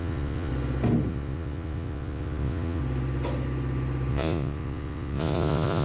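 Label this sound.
chipping hammer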